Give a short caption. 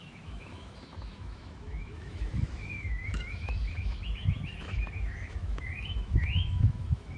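Small birds chirping in short, curving calls throughout.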